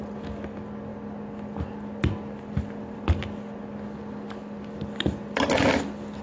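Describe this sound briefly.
Small metal clicks and scrapes as a caseback opener works the back off a Swiss Army wristwatch.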